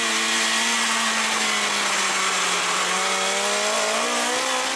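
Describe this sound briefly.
BMW S1000RR's inline-four engine at racing speed, heard onboard over rushing wind.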